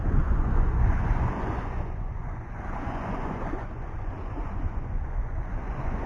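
Small waves washing onto a sandy shore in slow surges, with wind rumbling on the microphone.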